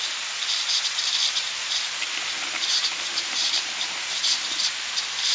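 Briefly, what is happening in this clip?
Overhead hanging micro-sprinklers spraying water: a steady hiss with an uneven patter of droplets on the plastic tunnel sheeting and the leaves, with a little air still working through the supply line.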